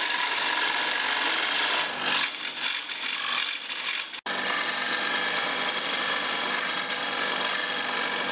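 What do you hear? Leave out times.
Record Power wood lathe.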